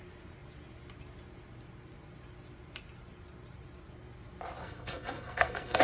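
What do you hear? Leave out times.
Steady hum of a shop fan.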